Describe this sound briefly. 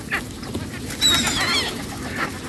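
Waterbirds calling.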